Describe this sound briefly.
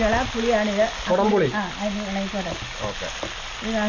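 Hot oil sizzling and crackling in a cooking pan, with a voice sounding over it in several short stretches.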